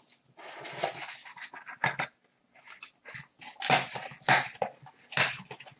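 Hands opening a cardboard trading-card box: scratchy rustling and sliding about half a second in, then several sharp taps and clicks in the second half.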